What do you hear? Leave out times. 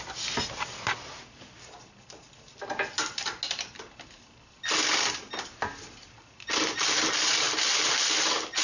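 Half-inch-drive ratchet on a 14 mm socket and a run of extensions, clicking rapidly in several loud bursts as the loosened starter mounting bolt is spun out.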